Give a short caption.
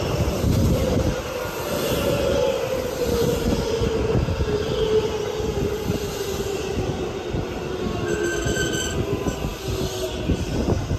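JR West electric commuter train, led by 225 series cars, pulling into the platform and slowing: a motor whine falls slowly in pitch while the wheels knock over the rail joints.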